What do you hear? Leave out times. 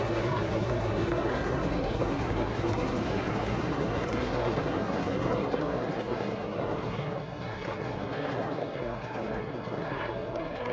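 Bell UH-1H Huey helicopter running loud: the rapid, even chop of its two-blade main rotor over the steady drone of its Lycoming T53 turbine.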